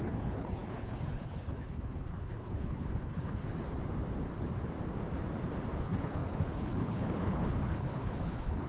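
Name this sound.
ocean waves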